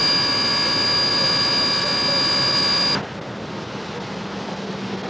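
Steam locomotive FWWR #2248, a 4-6-0, blowing off steam: a loud steady whistling hiss with several high tones, which cuts off abruptly a little over halfway in, giving way to a quieter, even rushing hiss of steam blowing from its open cylinder cocks.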